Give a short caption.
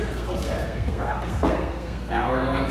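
A man's voice talking while dance shoes tap and scuff on a wooden floor as a couple dances swing steps.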